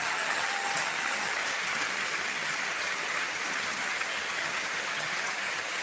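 Audience clapping steadily, a dense continuous applause.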